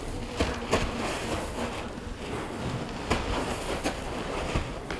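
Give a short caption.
Footsteps and rustling on the ground, with a few sharp clicks.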